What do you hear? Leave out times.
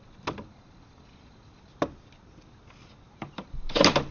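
Cut bamboo sections knocking and clacking against one another as they are laid into a bamboo cage wall: scattered knocks throughout.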